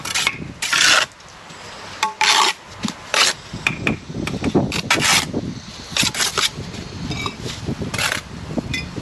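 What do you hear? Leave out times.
Brick trowels scraping mortar and tapping bricks down as bricks are laid in mortar: an uneven run of short scrapes and sharp taps.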